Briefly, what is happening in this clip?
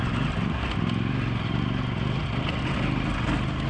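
Single-cylinder dual-sport motorcycle engine running steadily under way on a gravel trail, heard from the rider's own bike, its pitch shifting with the throttle. Wind hiss and the clatter of stones under the tyres are mixed in.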